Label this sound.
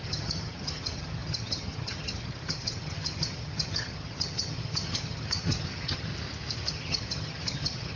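wildlife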